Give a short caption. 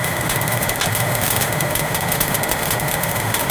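Lump charcoal crackling and popping with scattered sharp snaps as it catches, over the steady blowing hum and whine of a Looft Lighter X Gen 2 hot-air lighter held against it.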